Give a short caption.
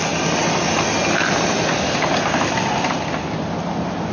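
Permobil F3 Corpus power wheelchair's electric drive motors whining as it drives over concrete, over a steady hiss.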